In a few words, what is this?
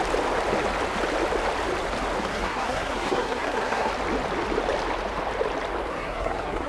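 river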